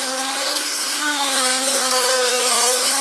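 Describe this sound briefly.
Mollar MLR-CID20500-U cordless impact drill in hammer mode, drilling into concrete with an 8 mm bit at its high speed setting: a loud, steady motor whine.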